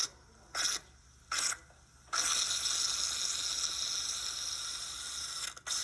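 Three short bursts of hissing noise about three-quarters of a second apart, then a long steady hiss that breaks off briefly near the end and starts again.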